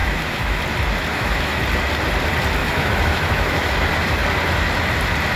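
Heavy rain falling steadily on a wet road, a continuous even hiss, with a low rumble underneath.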